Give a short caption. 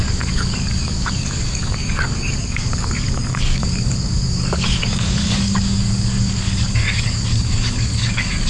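A cat licking and chewing a treat from fingertips: close, repeated wet licking clicks and smacks, over a steady low purr.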